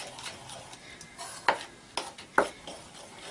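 Metal spoon stirring flour into a milk-and-egg mixture in a ceramic bowl: soft scraping with a few light clinks of the spoon against the bowl, clustered around one and a half to two and a half seconds in.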